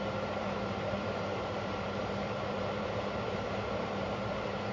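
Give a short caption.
Steady machine hum: a constant low hum and a faint high whine over an even rushing noise, without a break.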